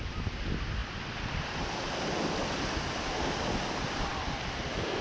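Ocean surf breaking and washing up the sand, with wind rumbling on the microphone.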